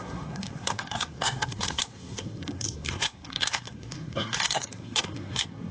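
Irregular metallic clicks and rattles of a rifle's action being worked by hand, the sound of a shooter trying to clear a double feed. A steady low hum runs underneath.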